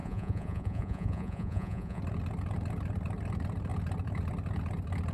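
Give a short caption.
Ford 302 (5.0 L) small-block V8 warming up after a cold start, heard at the exhaust.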